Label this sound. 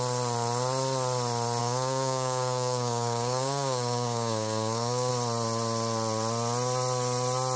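chainsaw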